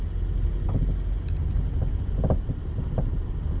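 A car rolling along the road, heard from inside the cabin: steady low tyre and road rumble with four irregular short knocks from the rear of the car.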